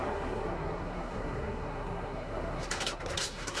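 Steady low background hum and hiss, then a short burst of sharp crackles about three seconds in: the crunch of someone eating crisps.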